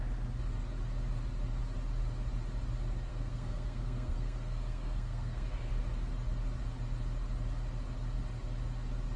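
Steady low hum of a background ambient noise track, unchanging throughout.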